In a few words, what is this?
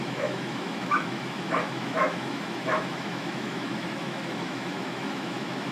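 animal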